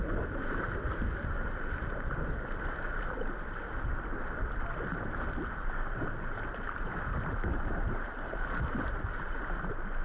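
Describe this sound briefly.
Steep-creek whitewater rushing around a kayak as it runs the rapids: a steady loud wash of water, with scattered knocks and splashes.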